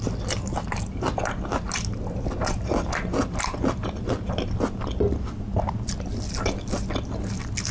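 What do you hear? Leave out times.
A person biting and chewing crisp food: a rapid, uneven run of sharp crunching clicks.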